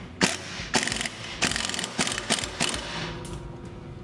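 Metal ratcheting clicks in several short rapid runs, mixed with a few sharp clanks, dying away about three seconds in.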